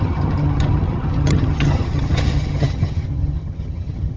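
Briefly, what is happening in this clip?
Dashcam recording from inside a car on a wet road: steady road and engine noise.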